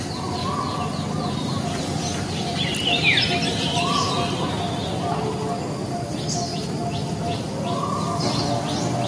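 Birds calling in the background: runs of quick high chirps, a louder sweeping call about three seconds in, and a short lower call that comes back every three to four seconds.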